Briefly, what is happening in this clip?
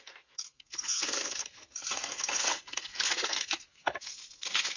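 Hands packing dry hamster treats: a treat pouch rustling and snipped open with scissors, and treats clinking and rattling in plastic containers. The sound comes in short noisy stretches and sharp clicks, with brief pauses.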